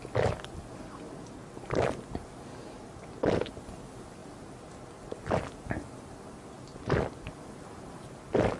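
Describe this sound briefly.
A person gulping carbonated Kin Cider lemon-lime soda straight from a 500 ml plastic bottle in one long chug.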